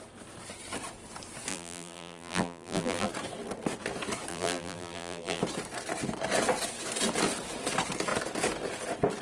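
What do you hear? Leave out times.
Cardboard toy box with a plastic window being handled and torn open: irregular rustling, scraping and crackling of card and plastic.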